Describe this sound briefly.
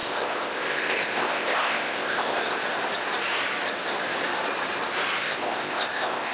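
Bottle filling and capping line for edible oil running: a steady mechanical clatter of conveyors and empty plastic bottles, with occasional sharper clanks.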